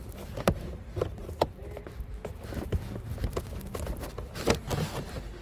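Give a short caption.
Irregular plastic clicks and knocks as fingers squeeze the locking tabs of the cabin-filter access cover behind the glove box and work it loose.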